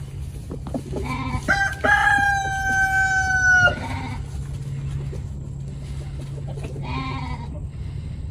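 A rooster crows once, about one and a half seconds in, ending on a long held note. A shorter, fainter animal call follows later.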